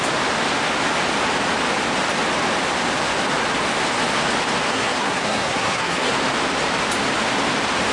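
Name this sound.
rain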